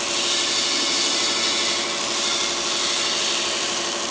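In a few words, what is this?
welding arc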